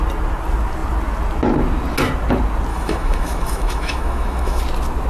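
A glass mixing bowl being handled and set down beside a stainless steel pot: a few sharp knocks and clinks about a second and a half to three seconds in, the first two loudest and briefly ringing, over a steady low hum.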